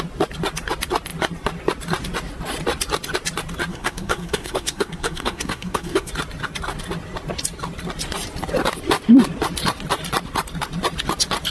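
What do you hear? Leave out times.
Close-miked chewing of crunchy beef tripe, celtuce stems, chicken cartilage and duck intestine in chili oil: a steady run of small crunches and wet mouth clicks, with one louder short mouth sound late on.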